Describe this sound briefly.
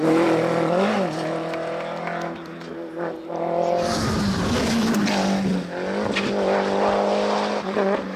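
Rally cars, among them Renault Clios and a Peugeot 205, driven hard one after another, their four-cylinder engines revving high with the note dropping sharply at each gear change or lift-off.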